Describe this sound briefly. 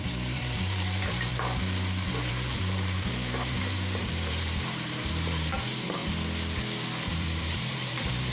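Raw chicken pieces sizzling in a hot nonstick pan.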